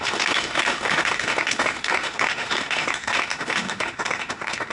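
Applause from a small audience: a few dozen hands clapping unevenly, breaking off suddenly at the end.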